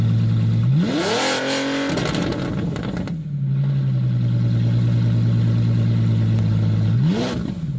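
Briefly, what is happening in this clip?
A Ford Mustang's straight-piped engine.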